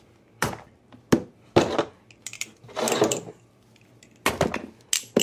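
Butterfly knife blades stabbed down into a cardboard box on a wooden table: a series of sharp thuds, with one longer scraping stab about two and a half seconds in and several quick ones close together near the end.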